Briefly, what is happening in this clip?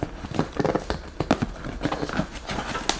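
Corrugated cardboard shipping box being handled and opened by hand.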